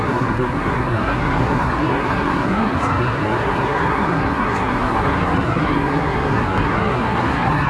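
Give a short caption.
Antonov An-70's four Progress D-27 propfan engines, with contra-rotating propellers, running steadily as the aircraft taxis. The noise is even and unchanging.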